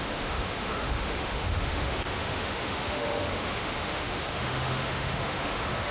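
Outdoor ambience: wind rumbling on the microphone over a steady high-pitched insect drone, with a faint short call about halfway through.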